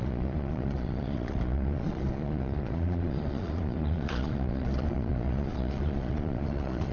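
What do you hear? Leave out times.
Outdoor city ambience: a steady low rumble of traffic, with a few sharp clicks.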